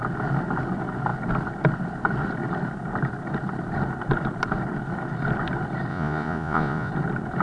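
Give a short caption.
Steady rushing noise of a fat bike being ridden.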